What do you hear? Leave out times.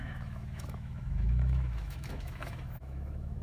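Jeep Wrangler driving slowly over a rough dirt road, heard from inside the cabin. There is a steady low engine and drivetrain rumble.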